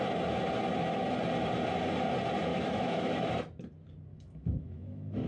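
Hand-held propane torch burning with a steady hiss, then shut off abruptly about two-thirds of the way through; a short knock follows.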